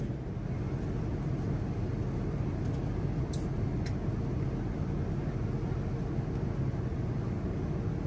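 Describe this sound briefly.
Steady engine and airflow noise inside the cabin of a Boeing 787-9 airliner, an even low rush without breaks.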